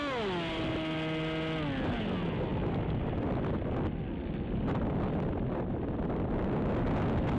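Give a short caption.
Electric motor and propeller of an AXN foam radio-control plane, heard from onboard.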